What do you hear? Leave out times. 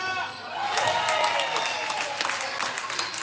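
Sounds of a youth basketball game in a gymnasium: the ball bouncing on the hardwood and players and spectators calling out.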